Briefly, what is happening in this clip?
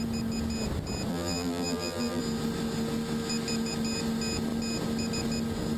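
Multicopter's electric motors and propellers droning steadily, picked up by the on-board camera, the hum wavering slightly in pitch as the throttle changes.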